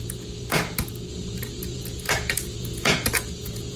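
Cardstock and a clear acetate strip being handled and pressed together by hand: a few sharp crackling clicks, three of them standing out, with fainter ticks between.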